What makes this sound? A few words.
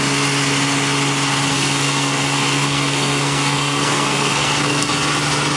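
outboard motor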